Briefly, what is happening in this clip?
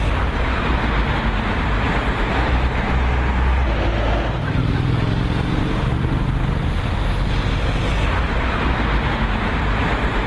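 City street traffic: cars and vans driving past in a steady stream of road noise and engine rumble, swelling as vehicles go by.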